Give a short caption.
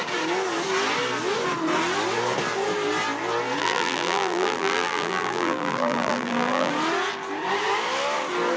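Ford Mustang drift car engine revving hard, its pitch swinging up and down constantly as the car is held sideways, with tyres squealing under it.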